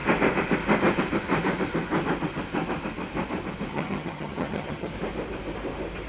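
Steam locomotive running away into the distance: a rapid, even chuffing beat over a hiss, fading steadily, then dropping away sharply near the end.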